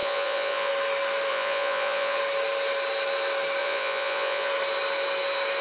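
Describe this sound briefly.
Patriot SG 550 electric paint sprayer's turbine blower running steadily, a continuous blower noise with a steady whine, as it powers the spray gun.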